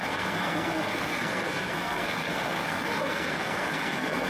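Steady open-air background noise, an even hiss with faint, indistinct distant voices.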